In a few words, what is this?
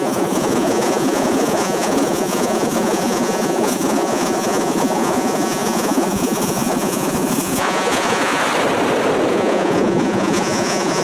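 car wind noise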